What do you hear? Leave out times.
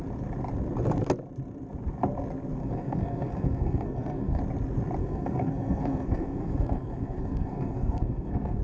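Steady low rumble of wind and tyre noise from a bicycle riding along a paved path.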